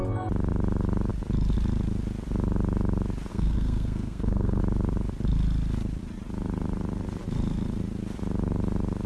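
Tabby kitten purring loudly and close up, in even swells of about one a second as it breathes in and out.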